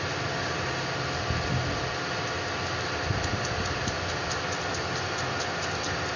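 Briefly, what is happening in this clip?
Knife scoring and dicing watermelon flesh against the rind over a steel pot.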